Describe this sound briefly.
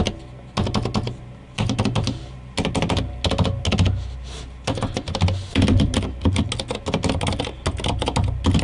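IQunix L80 mechanical keyboard with Cherry MX Silent Red switches being typed on steadily: a quiet, irregular stream of keystrokes.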